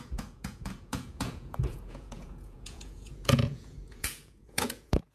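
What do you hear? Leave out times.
Clicks and knocks of a stick blender and kitchen utensils being handled around a stainless steel saucepan.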